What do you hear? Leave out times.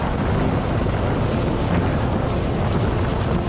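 Steady wind noise rushing over the microphone of a moving motorcycle, with engine and road noise underneath.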